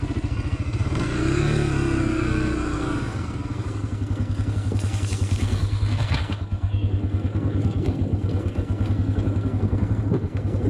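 Single-cylinder Honda ATV engine idling, with a short rise in revs a second or two in and a brief scrape or rustle about halfway, then settling back into a steady idle.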